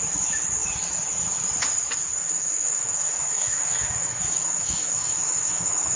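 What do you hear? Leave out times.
Steady high-pitched insect chorus from the riverside vegetation.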